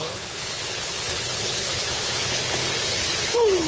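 Wide waterfall, the steady rush of water pouring over a broad rock ledge into a pool. A brief falling vocal cry cuts in near the end.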